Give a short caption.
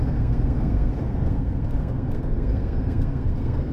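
Scania DC9 five-cylinder diesel engine of a Scania K280UD bus working hard at full throttle on an uphill climb, heard from inside the passenger cabin as a loud, steady drone.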